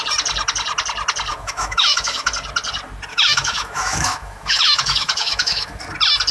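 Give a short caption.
Zebra finches singing and calling in a cage.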